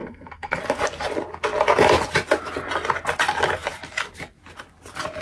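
Craft knife cutting the tape on a small cardboard product box: a run of short scrapes, clicks and rustles as the tape and cardboard are sliced, with one louder scrape about one and a half seconds in.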